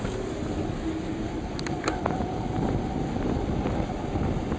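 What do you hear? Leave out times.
Wind rumbling on the microphone of a moving bicycle ride, with car traffic passing on the road and scattered sharp clicks.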